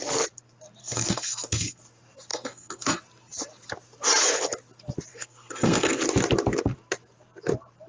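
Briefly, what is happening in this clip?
Taped cardboard case being torn open, with tape and cardboard ripping in several short noisy bursts.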